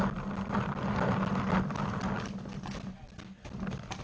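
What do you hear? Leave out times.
Paintball players moving up under fire: scattered sharp snaps of paintball markers and knocks of gear and footfalls.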